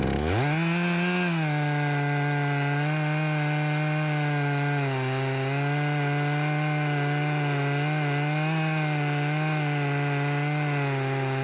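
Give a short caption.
Large two-stroke chainsaw on a chainsaw mill, running at full throttle while ripping lengthwise through a pine log.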